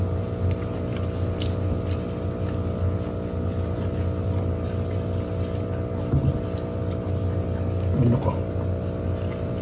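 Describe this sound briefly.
A steady mechanical hum made of several even tones, with faint clicks and rustling from gloved hands picking at rice.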